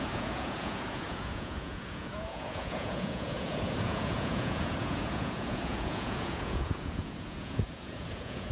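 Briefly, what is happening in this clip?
Heavy surf: big sea waves breaking one after another on a sand beach, with foam rushing up the shore.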